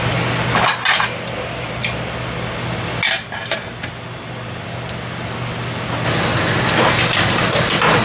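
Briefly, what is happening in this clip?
Metal clinks and knocks of a square camping pot and its lid on a gas stove, a few sharp ones spread through, over a steady hiss as the burner heats the water.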